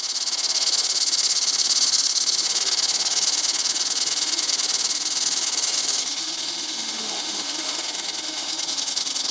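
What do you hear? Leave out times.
Sandpaper rubbed rapidly back and forth over a wet brass hammer head: a steady, high, scratchy rasp.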